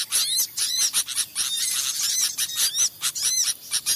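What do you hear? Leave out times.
A dense, noisy chorus of many small songbirds chirping and calling at once, used as a bird-lure call for small birds.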